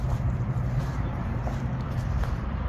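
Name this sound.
car engine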